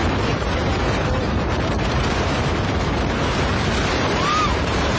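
Loud, steady roar of wind and rough water buffeting the microphone, with no clear strokes or rhythm.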